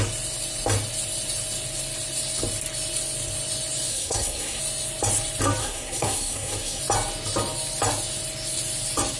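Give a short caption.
Wooden spoon stirring cubed lamb in a stainless steel pot, with irregular knocks of the spoon against the pot.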